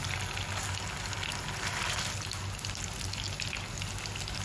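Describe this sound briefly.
Lotus root patties shallow-frying in oil in a nonstick frying pan: a steady sizzle with many small crackles and pops.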